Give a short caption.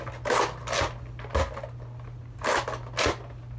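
Nerf zombie lever-action shotgun being spun and cocked one-handed: sharp plastic clacks of the lever action snapping open and shut, mostly in pairs or quick groups, repeated over and over with short pauses.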